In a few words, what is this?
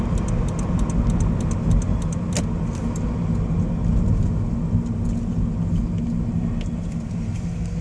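car exhaust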